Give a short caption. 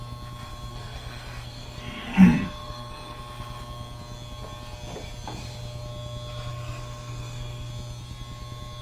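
Electric hair clippers buzzing steadily as they shave a head down to the scalp.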